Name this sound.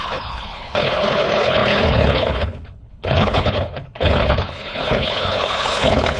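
power tools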